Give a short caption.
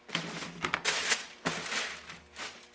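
Handling noise as sneakers and their packaging are moved about on a tabletop.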